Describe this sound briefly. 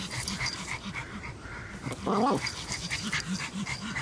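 A Yorkshire terrier and another small dog at play.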